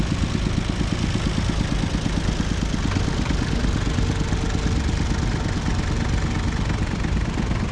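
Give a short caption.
Engines of several vintage tractors running steadily as a procession of old Massey Ferguson and Fordson tractors drives by.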